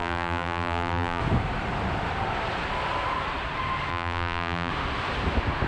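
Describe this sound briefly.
Water rushing and a rider's body sliding through an enclosed water-slide tube: a loud, steady rushing rumble.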